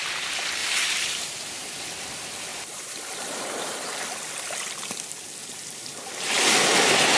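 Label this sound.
ocean waves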